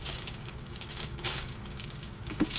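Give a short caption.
Plastic trading-card pack wrappers being crinkled and torn open by hand.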